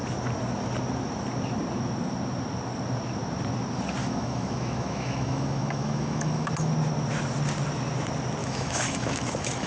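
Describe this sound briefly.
Insects, crickets, trilling steadily at one high pitch, with a few small clicks and rustles of gear being handled in the grass.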